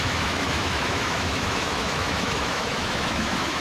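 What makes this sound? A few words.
stream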